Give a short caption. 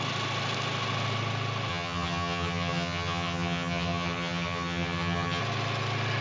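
TYM 754 tractor and its front-mounted LaneShark hydraulic brush cutter running steadily while mowing through dry brush: a continuous low engine drone.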